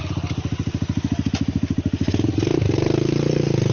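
Dirt bike engine running at low revs with a steady, even pulsing beat, picking up a little past halfway through, with a few sharp knocks as the bike rolls down rough ground.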